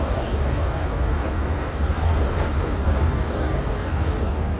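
Steady low outdoor rumble with an even background hiss.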